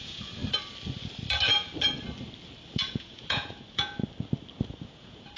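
Metal tongs clinking against a hot skillet and a glass bowl as sautéed string beans are scraped out, about seven sharp clinks. Under them is the pan's faint sizzle, which dies away.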